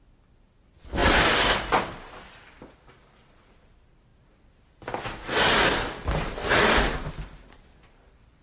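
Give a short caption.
Window curtain being drawn open and shut.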